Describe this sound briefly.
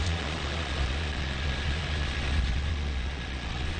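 Engine of a red Volkswagen Type 181 Thing running as it drives slowly past at low revs, with other show cars' engines in the background.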